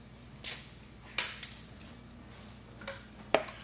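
About six short, hard plastic clicks and knocks, unevenly spaced, from three-quarter-inch PVC pipe and fittings being handled and pushed together while dry-fitting a condensate drain line. The sharpest knock comes a little past three and a half seconds in.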